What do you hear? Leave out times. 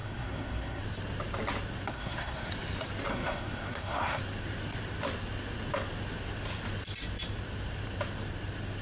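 Irregular sharp clicks and taps of an eyeless red-eared slider turtle snapping at food pellets and scrabbling against a shallow plastic tub, over a faint steady low hum.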